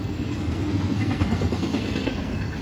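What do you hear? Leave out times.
Florida East Coast Railway GE ES44C4 diesel locomotives sounding the train horn in several blasts for a grade crossing over the engines' low rumble.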